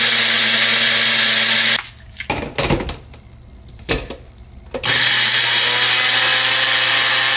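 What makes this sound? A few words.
blender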